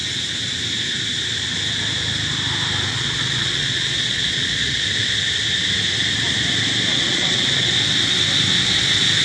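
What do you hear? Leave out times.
Insects droning steadily in a high, even chorus that slowly grows louder.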